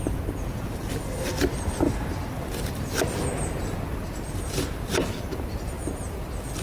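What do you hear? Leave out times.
Kitchen knife chopping red onion on a wooden cutting board.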